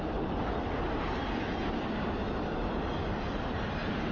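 Empty intermodal cars of a freight train rolling past, a steady noise of steel wheels on rail.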